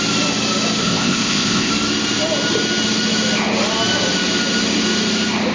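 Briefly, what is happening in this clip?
A steady mechanical hum with a thin whine whose pitch drifts slowly down.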